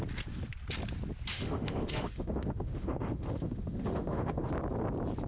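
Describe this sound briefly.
Wind buffeting the microphone, with footsteps crunching on a pebble beach.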